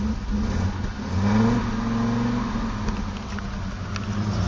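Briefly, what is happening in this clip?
Audi Coupé GT 5E's 2.2-litre five-cylinder engine heard from inside the cabin while driving, its note rising several times as the car pulls and accelerates, over road noise.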